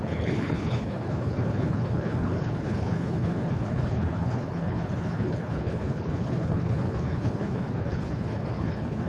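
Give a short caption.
Steady engine and road drone heard from inside a moving coach's cabin.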